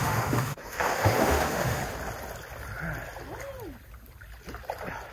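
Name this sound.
water splashing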